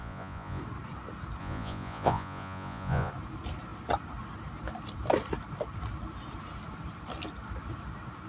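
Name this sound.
clicks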